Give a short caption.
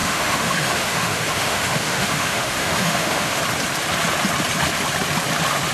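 Garden waterfall of red Welsh sandstone pouring into a pond, with water splashing down two cast granite Flowform cascades: a steady, even splashing and trickling that stays mostly high and bright.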